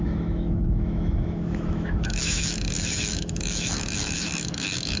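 Fishing reel drag buzzing as a hooked smallmouth bass pulls line, starting about two seconds in and running for about three seconds, over a steady low hum.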